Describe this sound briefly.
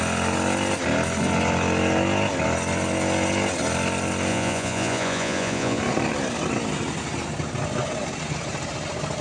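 Homemade engine-driven bandsaw sawmill running while its blade cuts through a teak log. The engine's pitch dips and recovers again and again as the cut loads it.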